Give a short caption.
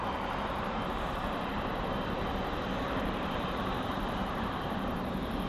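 Boeing 777 freighter's two GE90 turbofans running at taxi power, a steady loud rush with a faint high whine.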